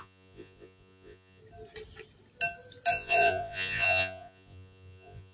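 Metal spoon and chopsticks clinking against a bowl of noodle soup, about five quick clinks in a cluster from a little before two and a half seconds in to just past four, each ringing briefly.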